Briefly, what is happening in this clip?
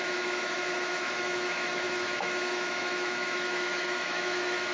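A steady mechanical hum with several held tones.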